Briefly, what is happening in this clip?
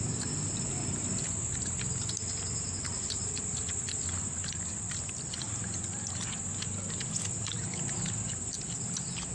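Close-up eating sounds: hands tearing grilled chicken and mouths chewing, with many small scattered clicks, over a steady high-pitched insect drone.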